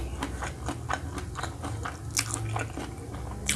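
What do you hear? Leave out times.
Close-miked eating sounds of stir-fried noodles being eaten with a fork.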